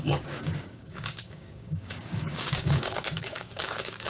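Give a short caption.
Hands working a cardboard trading-card box and its foil-wrapped card pack: irregular rustling, crinkling and tearing with sharp crackles.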